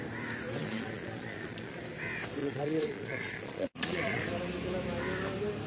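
Crows cawing several times, roughly a second apart, over a murmur of voices.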